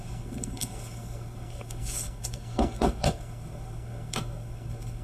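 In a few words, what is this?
card holder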